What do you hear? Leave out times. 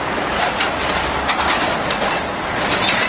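Trucks driving past in steady road traffic, engines running and tyres on the road.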